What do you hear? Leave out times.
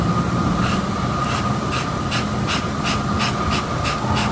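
Wide flat paintbrush stroking white fabric paint onto cloth.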